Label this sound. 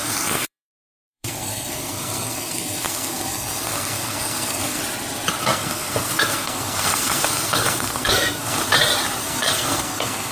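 wok stir-frying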